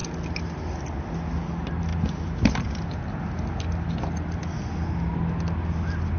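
A steady low machine hum with scattered light clicks and rattles, and one sharper knock about two seconds in.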